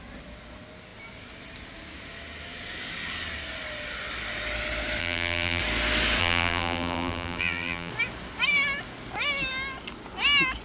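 A vehicle passes, its noise swelling and fading over several seconds, then a cat gives four short, wavering meows in quick succession in the second half.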